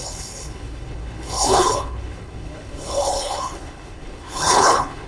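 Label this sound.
breathing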